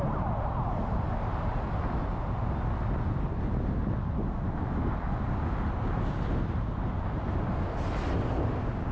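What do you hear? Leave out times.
Car driving through city traffic, with steady road and engine noise.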